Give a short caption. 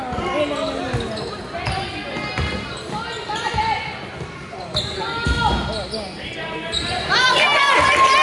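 Basketball bouncing on a gym floor amid scattered spectator voices, with the reverberation of a large hall.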